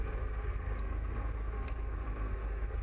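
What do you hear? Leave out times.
A racing sit-down personal watercraft's engine runs hard, heard from on board over the rush and spray of water against the hull.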